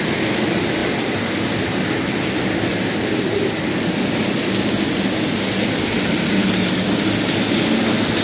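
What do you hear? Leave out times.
Märklin H0 model train, a BR 23 steam locomotive model hauling wine wagons, running on the layout's track with a steady running noise.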